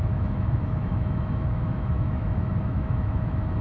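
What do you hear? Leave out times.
Steady in-cabin noise of an Airbus A350-900 on its descent: the low rumble of airflow and the Rolls-Royce Trent XWB engines, heard from a window seat over the wing.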